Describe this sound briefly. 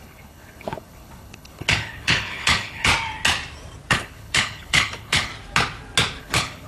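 A teaspoon clinking against a glass of tea as the tea is stirred.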